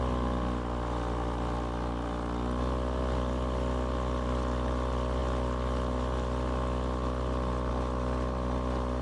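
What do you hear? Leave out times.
A motor engine running at a steady speed.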